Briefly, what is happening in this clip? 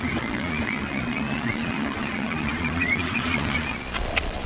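A flock of terns and gulls calling, many short chirping calls over a steady low hum.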